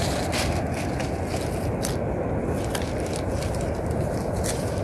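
Young leaves and buds being snapped off mountain fig branches by hand: scattered small snaps, crackles and rustles, several a second, over a steady low background rumble.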